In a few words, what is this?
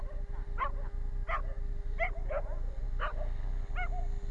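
dog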